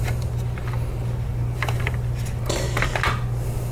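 Light clicks and a brief rustle of hard plastic being handled and pried as a motherboard's rear I/O panel cover and MOSFET heatsink are worked loose, with one sharp click about three seconds in. A steady low hum underlies it.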